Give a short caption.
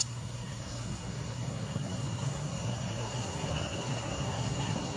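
Steady low rumble of road traffic, with no rise or fall.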